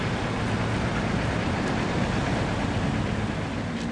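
Steady rushing outdoor noise with a low rumble, starting to fade near the end.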